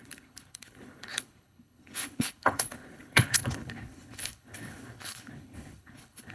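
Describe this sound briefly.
Hand assembly of an AN10 hose end: irregular metal clicks, clinks and scraping from wrenches and the black aluminium fitting, with gloved hands rustling against the braided hose.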